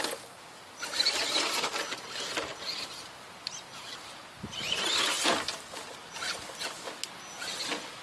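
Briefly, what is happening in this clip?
Axial SCX10 RC rock crawler's electric motor and gears whirring in short bursts of throttle as it climbs over a log and rocks, with a few sharp knocks along the way.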